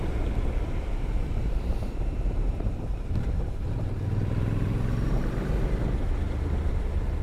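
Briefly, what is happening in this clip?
Motorcycle engine running under way, mixed with wind noise and tyre hiss on a wet road.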